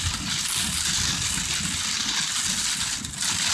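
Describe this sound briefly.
Heavy rain on the car's roof and windshield, heard from inside the moving car, over a low rumble of engine and tyres on the wet road.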